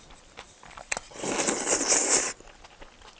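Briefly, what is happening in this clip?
Close-miked eating sounds of spicy seafood kalguksu noodles: small wet chewing clicks throughout.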